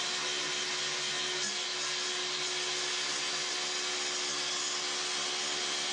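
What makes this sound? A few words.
power saw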